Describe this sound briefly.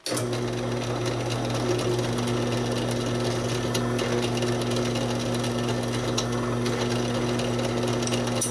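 Benchtop drill press running with a steady hum while a chamfer bit countersinks the screw holes in a metal knife pocket clip.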